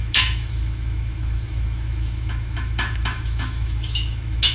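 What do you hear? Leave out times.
Knife and fork scraping and clinking on a glass plate as steak is cut, with a few sharp clinks.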